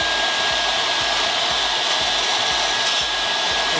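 Table saw running steadily at speed with nothing being cut: an even motor and blade whine.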